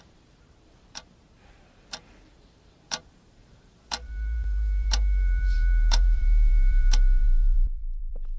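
Quartz wall clock ticking once a second. About three and a half seconds in, a deep low drone swells up under the ticks with a steady two-note high ringing over it, and both cut off suddenly about seven and a half seconds in. After that come quicker, fainter ticks.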